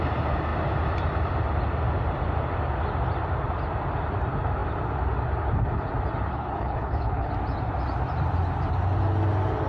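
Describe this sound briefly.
Amtrak Cardinal passenger train rumbling along the rails.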